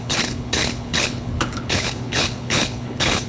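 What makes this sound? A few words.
hammer on anvil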